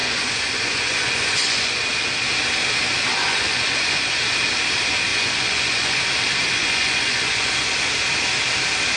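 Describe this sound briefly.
Automated wheel-rim washing machine running: a steady, loud hiss with a constant high whine, and a few faint clicks.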